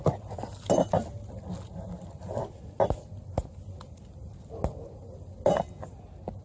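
Camp cookware and utensils being handled: a scattered series of sharp clinks, taps and knocks, the loudest a little before five and a half seconds in.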